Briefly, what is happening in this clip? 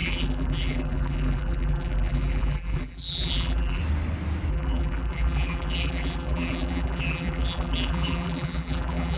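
Small birds chirping and calling in trees.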